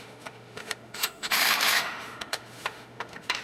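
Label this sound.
power driver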